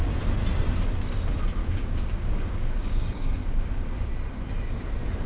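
Freight cars of a CSX intermodal train rolling past close by: a steady heavy rumble of steel wheels on rail, with a brief high wheel squeal about three seconds in.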